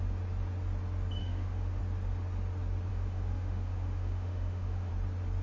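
Steady low electrical hum with a faint higher tone and hiss, unchanging throughout: background noise on the recording.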